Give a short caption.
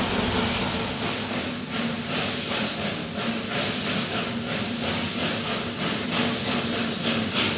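HGS class broad-gauge steam locomotive approaching through a tunnel and passing close by. It gives two whistle blasts.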